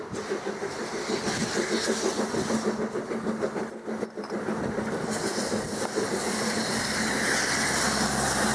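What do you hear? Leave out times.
Kitson & Company-built steam locomotive running on the line with its train, gradually growing louder.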